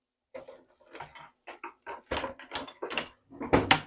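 A run of short knocks and clatters from things being handled off camera in a kitchen, loudest near the end.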